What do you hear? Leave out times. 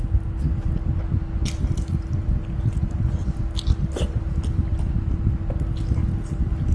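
Close-up mouth sounds of a person biting into and chewing a curried chicken leg, with a few sharp clicks now and then. A low steady hum runs underneath.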